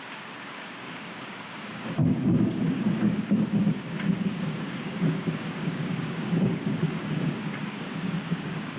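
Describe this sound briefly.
Steady rain.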